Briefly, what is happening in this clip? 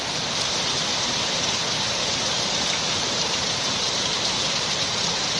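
Heavy rain pouring steadily onto a flooded street, an even hiss.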